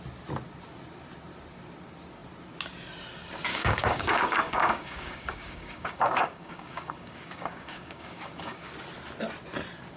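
Handling noises: a sharp click about two and a half seconds in, then a burst of knocks and rustling about a second later, starting with a dull thump, and a few softer taps afterward.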